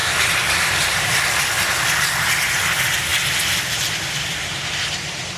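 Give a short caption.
Steam locomotive 354.195, built by ČKD in 1925, hauling a passenger train.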